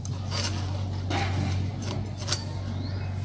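A tapper's knife cutting and scraping at the crown of a palmyra palm: a handful of short, sharp strokes about a second apart, over a low steady hum.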